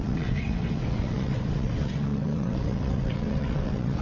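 An engine running steadily, a constant low rumble that cuts in suddenly right at the start.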